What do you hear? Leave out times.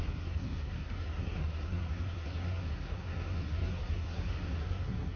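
A fishing boat's engine running steadily at a constant speed, with a deep, even hum.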